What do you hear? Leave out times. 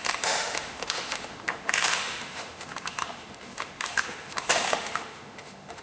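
Plastic clicks and rustling scrapes as a plastic drone is pried loose from a moulded foam packing tray, with three louder scraping bursts.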